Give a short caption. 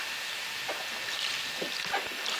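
Rowboat being rowed on a calm river: oars dipping and splashing.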